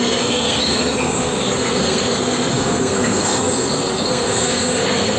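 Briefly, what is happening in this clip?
Honeybees buzzing steadily on and around a frame lifted out of a small Mini Plus mating nuc.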